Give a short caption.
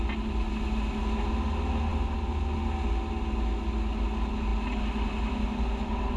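Side-by-side UTV engine under load as it drives through mud, its pitch rising and falling with the throttle.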